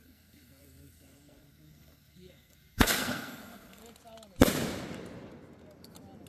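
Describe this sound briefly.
Aerial fireworks bursting overhead.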